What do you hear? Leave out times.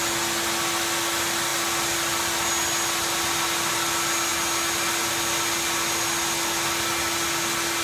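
Router running with a steady high hum.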